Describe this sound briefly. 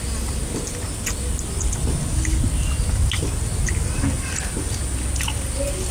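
People eating by hand from steel plates: quiet chewing and scattered light clicks.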